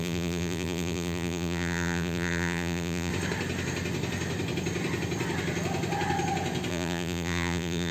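Steady outdoor background rumble with repeated short, harsh bird calls scattered through it.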